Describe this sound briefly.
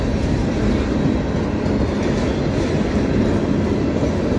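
Freight cars of a long train rolling past at close range, from tank cars to boxcars to covered hoppers. Steel wheels rumble steadily on the rails, with scattered clicks and clacks from the wheels over the rail joints.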